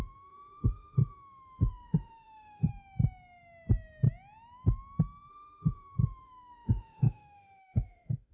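Police siren wailing, rising quickly then falling slowly, twice. Under it a heartbeat thumps in double beats about once a second.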